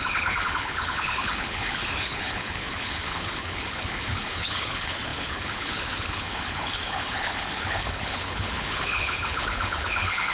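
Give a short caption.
Tropical forest ambience: birds chirping and whistling over a steady, evenly pulsing high insect buzz.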